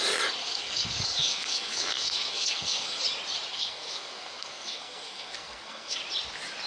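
Small songbirds chirping and calling over a faint steady hiss of outdoor background noise, with a few short whistled notes near the end.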